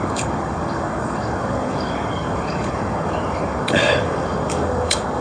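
Mouth sounds of a person tasting beer: a few soft lip smacks and small clicks over a quiet steady background hiss, with one sharper click near the end.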